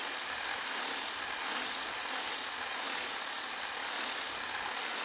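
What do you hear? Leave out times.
Electric hand blender mixing cake batter in a glass bowl. After two light clicks, it starts in a few short on-off bursts.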